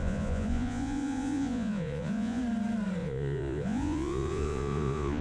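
FPV quadcopter's brushless motors whining, the pitch swooping up and down with the throttle. It dips twice, then rises and holds high for about a second before dropping near the end.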